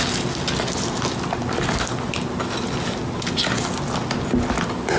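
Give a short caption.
Spatula folding a thick, airy cream mixture studded with frozen berries and praline crumbs in a glass bowl.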